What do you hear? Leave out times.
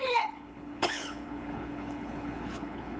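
A toddler handling the camera.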